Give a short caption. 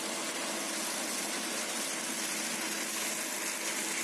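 A John Deere 5075 tractor's three-cylinder diesel runs steadily under load, driving a Happy Seeder whose spinning rotor chops rice straw and sows into the stubble.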